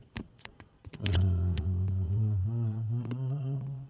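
A man humming one low, drawn-out note with his mouth closed for nearly three seconds, the pitch stepping up a little past the middle. Before it, a few quick sharp clicks.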